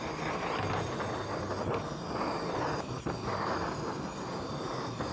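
Handheld gas torch with a bell-shaped metal flame shield burning with a steady hiss as it toasts sliced almonds on a metal sheet pan, with a few sharp clicks.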